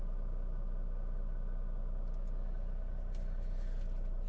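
Steady low drone of a semi truck's diesel engine idling, heard from inside the sleeper cab, with a few faint small clicks partway through.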